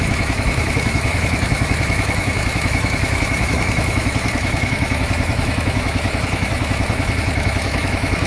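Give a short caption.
Boat engine running steadily, heard from on board, with a steady high whine over the rumble.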